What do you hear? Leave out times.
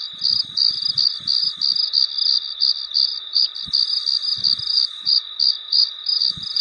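Crickets chirping.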